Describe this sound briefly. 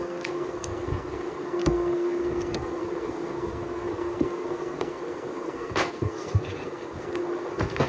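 Children's board books and paperbacks being handled in a cardboard box: irregular taps and knocks as books are picked up, flipped open and set back down. A steady background hum runs underneath.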